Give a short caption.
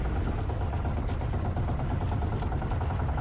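Boat engine running steadily at an even speed, heard from on board.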